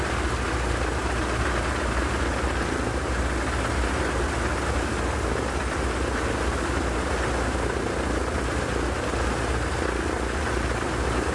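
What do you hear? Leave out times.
PBY Catalina's two Pratt & Whitney R-1830 Twin Wasp radial engines running steadily in a ground engine run, both three-bladed propellers turning.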